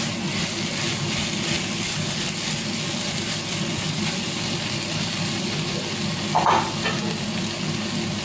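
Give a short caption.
Bitter melon and egg sizzling in a frying pan while being stirred with a spatula, with a few sharp knocks.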